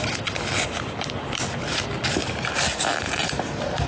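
Paper pages of a handmade flipbook flicking and riffling under the fingers: a run of quick paper clicks and rustles, with sharper snaps about one and a half seconds in and near the end.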